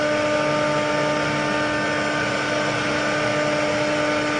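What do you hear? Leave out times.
CNC router spindle running steadily under load with a high, constant whine over a continuous hiss, routing a pattern into a wooden door panel.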